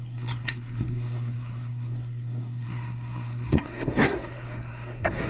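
Aloha Breeze ceiling fan running with a steady low motor hum. A few sharp knocks and scrapes come in the second half, the first about three and a half seconds in and the loudest.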